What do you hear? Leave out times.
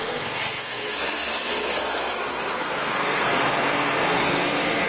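Trucks passing on a highway, sounding their horns: a quick string of short toots.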